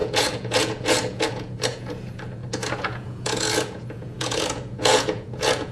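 Socket ratchet wrench clicking in short, irregular strokes as a bolt is tightened down, about a dozen faint bursts.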